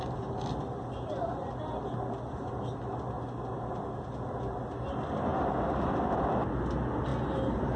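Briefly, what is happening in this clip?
Hyundai Rotem AREX 1000 Series electric train running at speed on an elevated track, heard from inside the passenger car as a steady rumble and rush of wheels and running gear.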